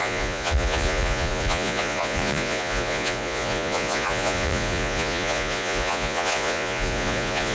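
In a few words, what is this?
rain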